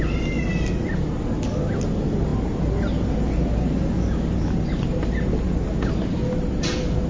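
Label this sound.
birds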